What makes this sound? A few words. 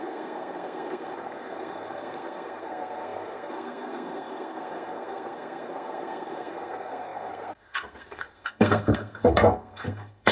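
drill press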